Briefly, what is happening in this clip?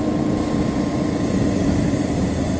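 Honda VFR800's V4 engine running steadily as the motorcycle rides along, heard from the bike itself.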